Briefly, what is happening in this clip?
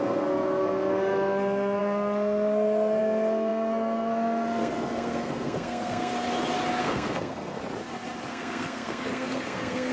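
BMW M5 E60's 5.0-litre V10 at full throttle, heard from inside the cabin: the engine note climbs in long runs through the gears and drops back at each upshift.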